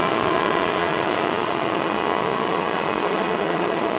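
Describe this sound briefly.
Claas Lexion combine harvester's diesel engine running steadily as the machine drives along a road.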